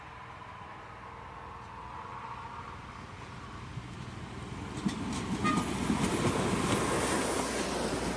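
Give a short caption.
Yellow on-track railway maintenance machine approaching and passing close by, its diesel engine growing steadily louder.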